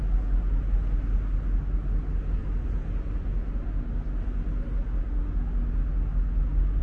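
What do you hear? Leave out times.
Steady low rumble with a faint hum of machinery, level and unbroken, in the open air beside a docked cruise ship.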